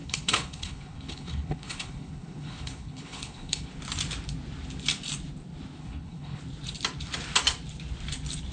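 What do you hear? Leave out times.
Irregular small clicks and rattles of plastic wire connectors and cables being worked loose from an HP LaserJet 4250 printer's circuit boards, a flat-blade screwdriver prying at the plugs, over a faint low steady hum.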